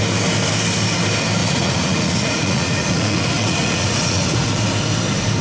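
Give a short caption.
Boeing 767-300ER's twin jet engines running at low taxi power as the airliner taxies past.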